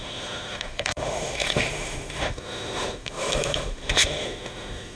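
Handling noise from landing a largemouth bass with a net into a small boat: a few sharp knocks and clicks of gear against the boat, the strongest about a second in and a cluster near the end, with faint rustling in between.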